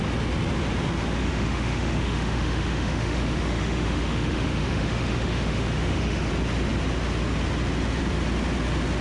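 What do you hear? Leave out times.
The PBY-5A Canso's Pratt & Whitney R-1830 Twin Wasp radial engines droning steadily in cruise flight, heard from inside the fuselage with air rushing past the open blister.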